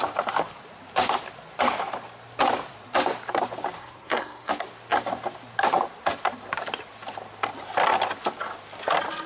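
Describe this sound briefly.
Steady high-pitched insect drone.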